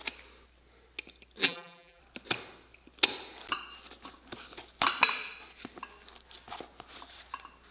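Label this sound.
nippers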